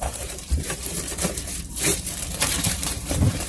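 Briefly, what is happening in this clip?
Packaging being crinkled and torn by hand as a dry-erase board is pulled out of its wrapping, an irregular run of crackles and rustles.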